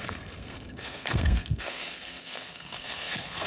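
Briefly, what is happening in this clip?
Bubble wrap and plastic packaging crinkling and rustling as parts are unwrapped by hand, with many sharp crackles.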